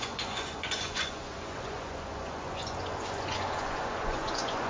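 A few light clicks as the cap comes off a glass bottle of Shaoxing cooking wine, then the wine pouring in a steady splashing stream onto raw chicken wings in a stainless steel bowl, growing slightly louder as it goes.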